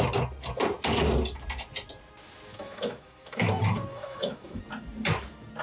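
Plastic embroidery hoop being handled and clicked onto the carriage of a Baby Lock embroidery machine: a series of separate clicks and knocks, the loudest in the first second or so.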